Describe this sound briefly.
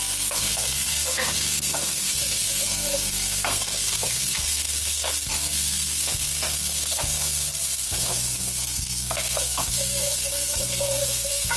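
Asparagus spears sizzling steadily in hot oil with minced garlic in a nonstick wok, being stir-fried with a wooden spatula that scrapes and taps against the pan in many short clicks.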